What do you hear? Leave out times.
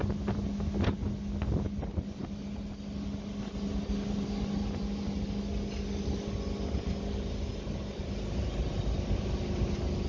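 Chaparral Sunesta 254's Volvo Penta sterndrive engine running with the boat under way, a steady hum under the rush of water and wind on the microphone.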